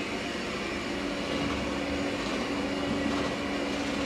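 Steady machine noise: an even whoosh with a constant low hum running unchanged throughout.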